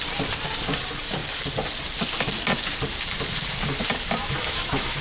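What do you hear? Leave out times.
Rickshaw rattling as it rolls over a rough dirt lane: a dense run of small clicks and knocks over a steady low rumble.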